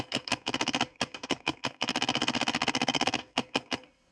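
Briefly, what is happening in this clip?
Paintball marker firing.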